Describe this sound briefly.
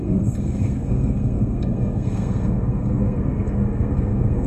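Car engine idling with a steady low hum.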